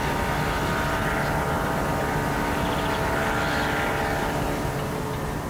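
Steady engine drone with a cluster of whining tones over a low rumble, swelling about three and a half seconds in and easing off toward the end.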